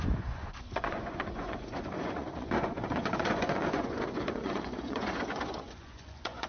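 BMX bikes riding on an asphalt pump track: a rushing tyre noise that swells through the middle, with a few sharp knocks, two of them close together near the end.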